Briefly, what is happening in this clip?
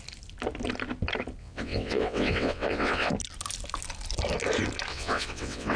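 Close-miked eating sounds: sticky, wet chewing of rosé tteokbokki rice cakes and noodles in creamy sauce, and biting into a glazed roasted chicken leg. There are many irregular small clicks and crackles.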